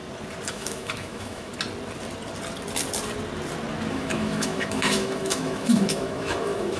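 Scattered sharp clicks and crunches of eating at a table: fingers and utensils on plates and chewing, the loudest about four and a half and five and a half seconds in.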